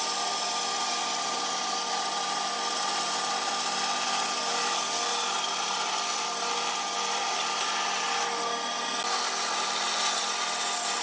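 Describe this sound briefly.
Band saw running steadily, its blade cutting curves through a thick block of wood.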